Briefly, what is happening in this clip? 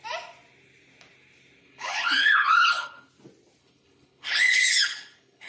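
Repeated high-pitched squeals in four bouts, each rising and falling in pitch.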